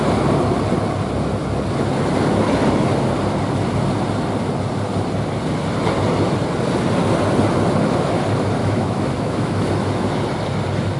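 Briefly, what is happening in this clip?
RORO cargo ship's diesel engine giving a low pulsing hum as the ship passes, over the rushing wash of water along its hull and wind on the microphone.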